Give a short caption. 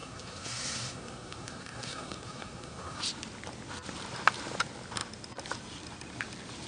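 Scattered small clicks and light rustles of hand beadwork: a needle picking tiny seed beads off a plastic plate and thread being drawn through, about a dozen soft ticks spread irregularly.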